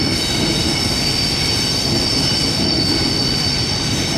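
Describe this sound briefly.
Double-deck electric suburban train moving slowly through the station, its steel wheels squealing on the rails in several steady high-pitched tones over a low rumble.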